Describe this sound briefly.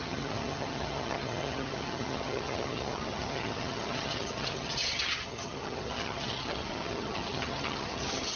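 Steady loud machinery rumble.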